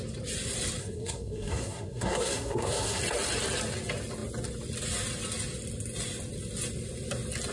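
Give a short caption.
Fresh spinach leaves being tipped from a plastic clamshell into a hot oiled skillet, with a low, steady sizzle under several brief rustles and knocks of leaves and plastic.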